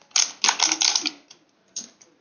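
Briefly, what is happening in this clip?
A Pyraminx puzzle being speedsolved, its plastic pieces clicking and clacking in rapid bursts of turns with short pauses between them.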